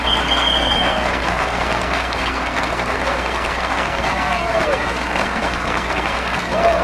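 Large concert audience applauding steadily, with a few short voices calling out above the clapping.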